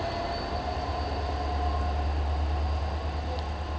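Class 66 diesel-electric locomotive's two-stroke V12 engine running as it moves away, a steady low drone. A thin high whine sits over it.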